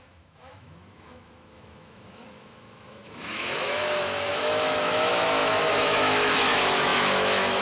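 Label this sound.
drag car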